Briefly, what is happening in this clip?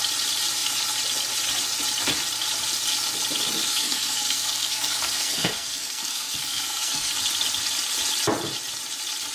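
Seasoned fish frying in hot oil in a skillet under a glass lid: a steady sizzle with several scattered pops of spattering oil.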